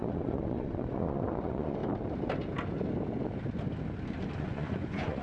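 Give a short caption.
Old six-wheel dump truck's engine running steadily as the tipper bed comes down and the truck pulls away over loose dirt, with wind on the microphone.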